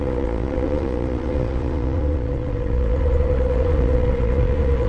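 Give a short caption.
Narrowboat's diesel engine running steadily while under way.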